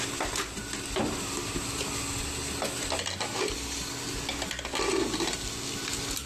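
Clicks and clatter of a plastic spice box being put aside and the aluminium lid of a pressure cooker being fitted and its handle closed, with a denser knocking about four and a half seconds in, over a steady hum.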